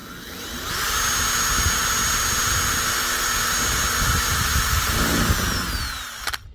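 Cordless drill boring a small pilot hole through a carbon-fibre car roof. The motor spins up over about a second, holds a steady high whine with cutting noise, and the tone changes near the end as the bit reaches the metal underneath. It then winds down and stops.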